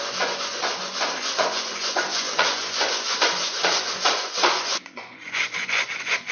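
Peeled cassava root rasped by hand on a metal box grater into a stainless steel bowl, in repeated grating strokes about two to three a second. The root is firm and crunchy, so each stroke gives a dry scraping rasp.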